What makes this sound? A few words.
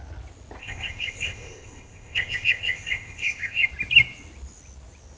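bird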